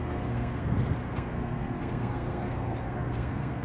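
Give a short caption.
Steady low hum of a Metra diesel commuter train standing at the platform, its engine and onboard equipment running at idle.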